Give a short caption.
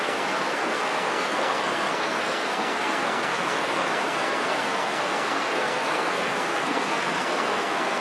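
Waterfall plunging into its pool and a stream rushing down over rocks below it: a steady, unbroken rush of water.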